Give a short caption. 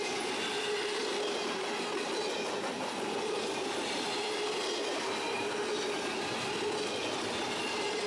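Freight cars of a double-stack intermodal train rolling past close by: steel wheels on the rails, with a few steady ringing tones over the noise.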